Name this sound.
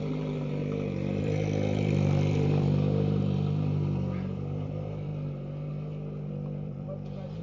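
car engine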